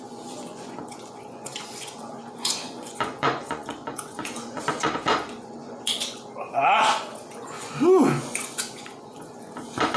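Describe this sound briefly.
Wet chewing and lip-smacking of people eating spicy fried chicken, scattered clicks that come in clusters, over a faint steady hum.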